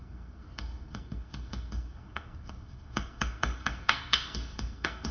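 A spoon tapping and clicking against a ceramic bowl as avocado is mashed in it: a quick run of small knocks, faint at first and louder from about halfway through, some four or five a second.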